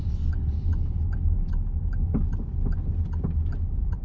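Low, steady engine and road rumble inside a Peugeot's cabin as the car moves off slowly, with a light ticking about three times a second from the turn indicator and a single soft knock about halfway through.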